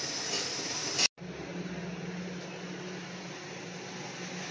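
Motor-driven cloth buffing wheel running against an aluminium motorcycle hub part as it is polished, cut off abruptly about a second in. A steady low hum with hiss follows.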